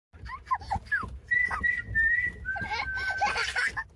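A young child's high voice chattering and laughing, with a long held whistled note that steps down to a slightly lower note halfway through and runs on to the end.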